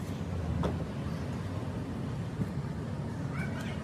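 Steady low rumble of background traffic, with a few light clicks from cardboard phone boxes being handled and their plastic wrap slit with a blade. A short bird chirp comes near the end.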